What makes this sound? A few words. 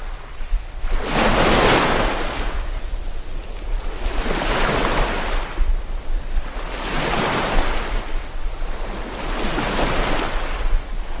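sea waves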